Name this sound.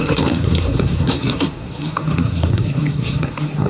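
cat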